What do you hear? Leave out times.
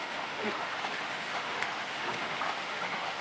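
Water running steadily, with a flock of goats and sheep moving about.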